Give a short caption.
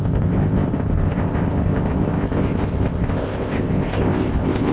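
Sherco SER 300 two-stroke enduro bike engine running as the bike is ridden, with wind buffeting the microphone.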